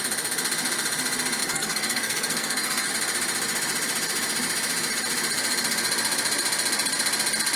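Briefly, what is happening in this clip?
ASNU fuel injector cleaning and testing machine running, its injectors pulsed electrically over and over in a fast, steady buzzing clatter with a steady whine on top.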